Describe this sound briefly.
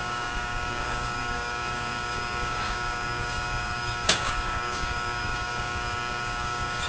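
A 209 series electric train standing at a station, its on-board electrical equipment giving a steady hum with several high tones over a low rumble. Scattered light clicks and knocks run through it.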